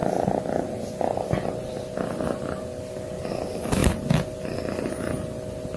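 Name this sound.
cat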